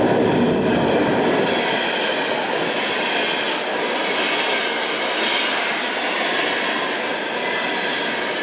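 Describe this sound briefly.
Empty CSX coal train's open-top coal cars rolling past close by: a steady rush of steel wheels on rail with clickety-clack over the joints.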